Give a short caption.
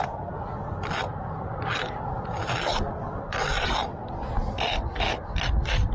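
Metal brick jointer scraping along fresh mortar joints in many short, irregular strokes, tucking in and neatening the pointing.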